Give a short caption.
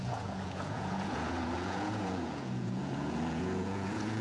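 Citroën C2 rally car driven hard, its engine revving up and dropping back again and again through gear changes and corners.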